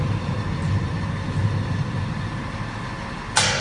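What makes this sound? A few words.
crane truck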